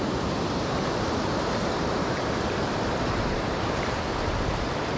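Ocean surf breaking and washing up over the shallow beach, a steady even rush of water noise.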